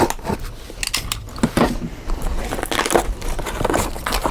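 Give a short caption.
A cardboard product box and its packaging being opened and handled by hand: rustling with scattered sharp clicks.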